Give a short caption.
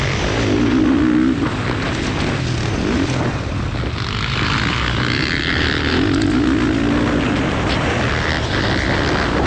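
Motocross bike's engine revving hard and easing off over and over as it races round the track, heard from an onboard action camera with heavy rumble and wind noise.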